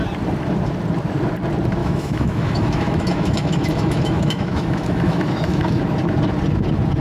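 Wind buffeting the microphone aboard a sailboat under way, a steady rough rumble, with scattered sharp clicks and rattles from about two and a half seconds in.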